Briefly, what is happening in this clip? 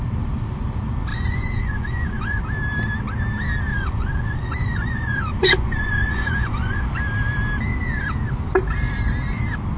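Peregrine falcon chicks cheeping in the nest.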